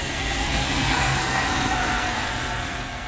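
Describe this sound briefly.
NS ICM (Koploper) electric intercity train passing on the rails.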